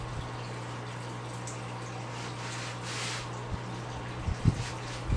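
Water splashing and dripping lightly, with one brief louder swoosh about three seconds in and small drips near the end, over a steady low hum.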